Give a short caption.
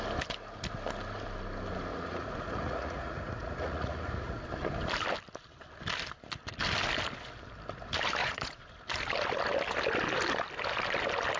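Ring 16 speedboat's engine humming steadily at speed under rushing water and spray, heard muffled through a waterproof camera case.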